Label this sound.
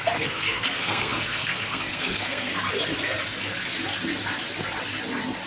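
running water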